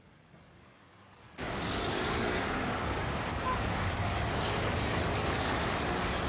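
Low hiss, then an abrupt cut about one and a half seconds in to loud, steady city street traffic heard from a moving vehicle with its window open.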